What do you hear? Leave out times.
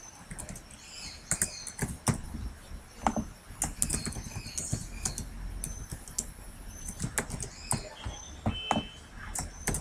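Typing on a computer keyboard: a long, uneven run of quick key clicks with short pauses between bursts.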